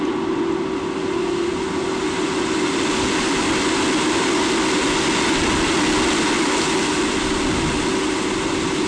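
Steady rushing of river water on an outdoor webcam microphone, with a faint steady hum underneath.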